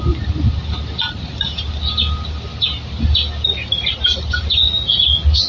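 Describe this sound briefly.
Small birds chirping and twittering in the trees.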